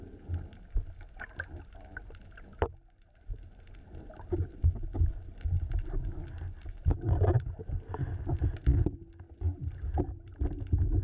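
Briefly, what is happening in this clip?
Muffled underwater sound heard through a submerged camera: water sloshing and gurgling with a low rumble and scattered knocks against the camera.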